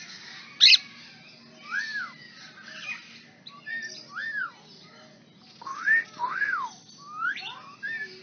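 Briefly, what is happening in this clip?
A myna calling.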